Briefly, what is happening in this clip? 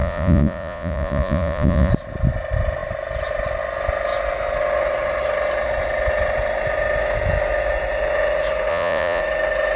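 Electric drill motor of a tractor-mounted earth auger whining steadily as it bores into soil.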